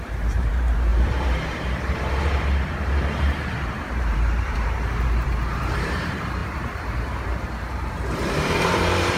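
Street traffic: a steady low rumble of cars, with one vehicle passing closer near the end.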